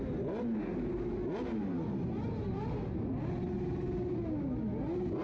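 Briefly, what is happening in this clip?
Sport-bike engines, among them a green Kawasaki Ninja's, being revved hard again and again.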